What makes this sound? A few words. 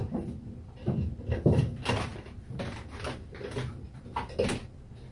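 kittens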